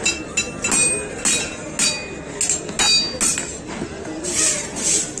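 Blacksmith's hand hammer striking a steel blade on an anvil, about nine ringing blows, roughly two a second. The hammering stops after about three and a half seconds, and a rhythmic whooshing of air into the charcoal forge fire follows, about twice a second.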